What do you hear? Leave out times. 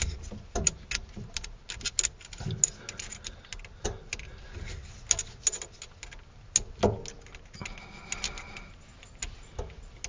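Scattered small clicks, taps and rustles of hands fitting parts onto a faucet's braided pull-down spray hose.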